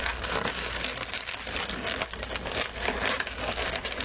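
Latex modelling balloons rubbing and squeaking against each other as a 160 balloon's pair of legs is twisted onto a balloon spider's body, in an irregular run of short crinkly creaks.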